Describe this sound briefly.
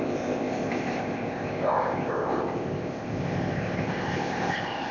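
Amtrak Northeast Regional train passing through a station.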